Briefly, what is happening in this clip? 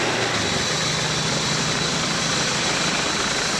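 Motorbike engine running under way with wind noise.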